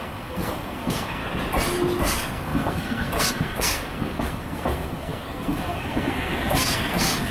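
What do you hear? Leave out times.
Freight train's container flat wagons rolling past while pulling away from a stop, their wheels clacking over the rail joints again and again over a steady rumble.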